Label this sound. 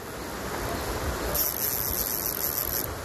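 fishing reel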